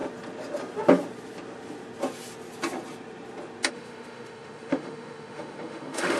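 The sheet-metal cabinet and carrying handle of a Tektronix 465 oscilloscope being handled during disassembly: a few separate light clicks and knocks, then near the end a longer, louder scraping as the cabinet slides along the chassis.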